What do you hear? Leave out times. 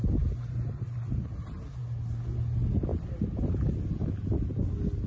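A low motor hum that wavers up and down in pitch, with wind buffeting the microphone.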